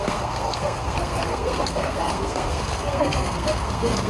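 Footsteps of several people walking on a muddy dirt trail, uneven single steps, with the group's conversation murmuring in the background over a steady low rumble.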